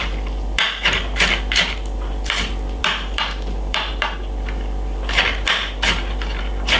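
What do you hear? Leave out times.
Chef's knife chopping spring onion on a glass cutting board.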